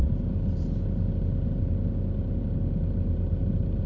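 Car engine idling in stopped traffic, heard from inside the closed cabin as a steady low rumble, with one short knock just after it starts.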